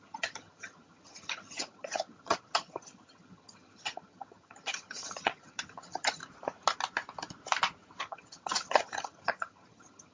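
A square of origami paper being folded and creased by hand: many short, crisp crinkles and taps in irregular clusters, faint.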